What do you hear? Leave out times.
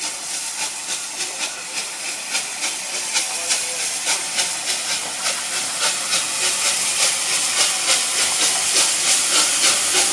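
Bulleid West Country Class Pacific steam locomotive No. 34007 'Wadebridge', a three-cylinder engine, working a train.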